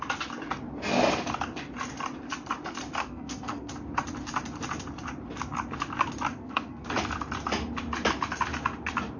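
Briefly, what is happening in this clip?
RK61 60% mechanical keyboard being typed on.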